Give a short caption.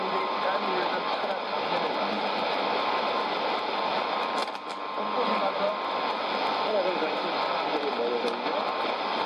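Korean-language speech from the Voice of Wilderness shortwave AM broadcast on 7375 kHz, heard through a Sony ICF-2001D receiver's speaker over steady static.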